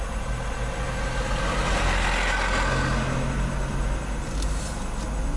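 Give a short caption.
Car running, heard from inside the cabin: a steady low rumble while stopped in traffic.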